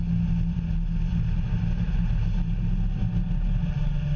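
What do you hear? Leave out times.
Engine of a moving road vehicle running steadily over a constant low rumble of wind and road noise.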